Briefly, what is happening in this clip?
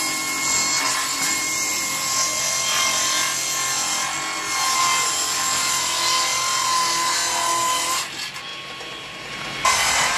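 Circular table saw ripping larch boards lengthwise: the blade's steady whine under the hiss of the cut, dropping away briefly a couple of times between passes.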